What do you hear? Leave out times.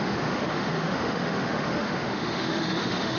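Steady mechanical rush of airport apron machinery, from ground equipment or aircraft systems running nearby.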